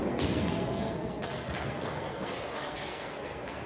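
Indoor volleyball play: several sharp hits of the ball and players' feet moving on the court, echoing in a large sports hall.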